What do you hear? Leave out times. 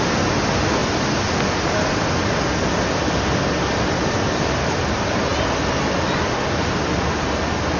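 Steady, even rushing noise of outdoor ambience on an old camcorder recording, with faint short high chirps scattered through it, like distant small birds.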